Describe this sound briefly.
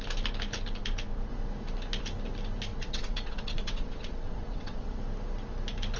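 Typing on a computer keyboard.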